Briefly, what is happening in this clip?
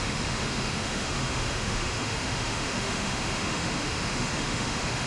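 Steady rushing of a waterfall and fast river water, an even wash of noise that does not let up.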